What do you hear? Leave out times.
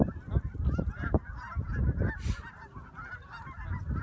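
A large flock of geese honking continuously, many calls overlapping.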